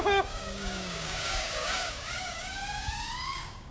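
A burst of laughter at the start, then the whine of a 5-inch FPV quadcopter's brushless motors. The whine rises steadily in pitch over a couple of seconds as the throttle comes up, with a rushing noise of prop wash and air under it.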